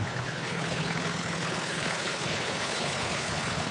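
A van's engine idling steadily with a low, even hum.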